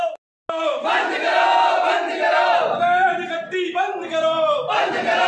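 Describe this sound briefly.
A crowd of men chanting loudly in unison, phrase after phrase.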